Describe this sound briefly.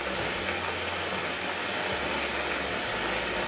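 Electric hand mixer running, its beaters whisking eggs and sugar in a plastic bowl to turn the mixture pale.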